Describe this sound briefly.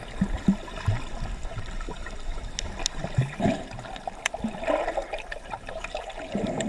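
Underwater sound picked up by a camera in a waterproof housing: muffled water movement and gurgling, with a steady tone underneath and scattered sharp clicks.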